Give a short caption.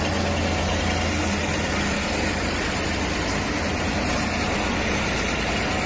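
Several diesel-electric freight locomotives pulling a loaded train under power.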